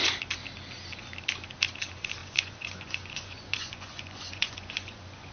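A small brush scrubbing dust off a MacBook Pro's cooling fan and heatsink: a burst of scratchy bristle noise near the start, then many short scratches and clicks as the brush works over the fan.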